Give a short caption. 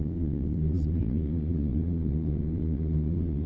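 Steady, loud, low rumble of an airplane in flight, the engine and air noise heard from inside the passenger cabin.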